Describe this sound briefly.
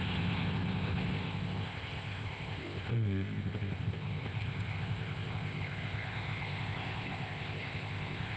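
New Holland 1545 combine harvester running while harvesting rice: a loud, steady engine and machinery drone whose pitch steps up and down several times as the engine speed changes.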